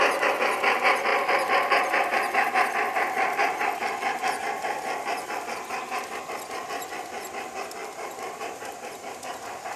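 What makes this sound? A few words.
model train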